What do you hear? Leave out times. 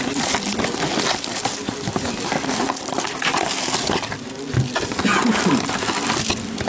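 Plastic shrink-wrap being torn and crinkled off a sealed Panini Select hockey card box, in many irregular sharp crackles.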